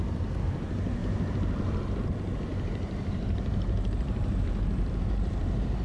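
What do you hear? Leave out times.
Matador ME315 crawler excavator's diesel engine running steadily while it works its boom and bucket.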